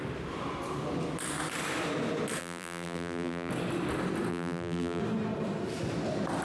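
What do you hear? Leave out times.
Table tennis ball being struck back and forth, sharp hollow clicks off the rackets and table at an uneven pace, each with a short high ping.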